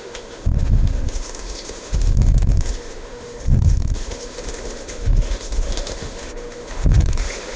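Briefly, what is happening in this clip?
Corded electric hand mixer running steadily, its beaters whipping a thin egg-and-sugar batter in a stainless steel bowl.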